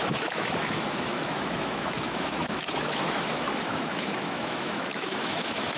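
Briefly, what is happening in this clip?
Choppy river water lapping and sloshing close by, a steady wash with a few sharp slaps or knocks scattered through it.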